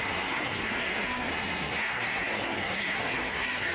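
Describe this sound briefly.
Boeing 767's twin turbofan engines at takeoff thrust during the takeoff roll, a loud, steady jet engine noise.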